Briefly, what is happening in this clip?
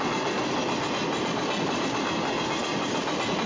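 Hopper wagons of a limestone freight train rolling past close by, their wheels clattering over the rail joints.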